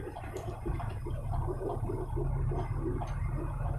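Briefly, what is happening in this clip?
Container truck driving, heard as a steady low engine and road rumble with an irregular churning noise over it.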